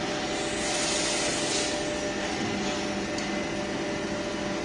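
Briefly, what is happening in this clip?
Plastic injection moulding machine running: a steady mechanical hum.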